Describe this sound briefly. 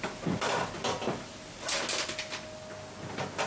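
Refrigerator being handled with its door open: a string of light knocks and clunks from items in the door shelf.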